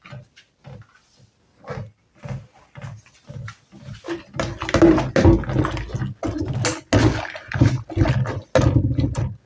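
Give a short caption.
A metal spoon stirring and washing small fish in hot water in a plastic bowl.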